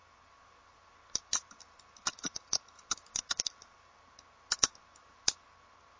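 Quick irregular clicks of typing on a computer keyboard, about fifteen keystrokes starting about a second in, with a last few near the end.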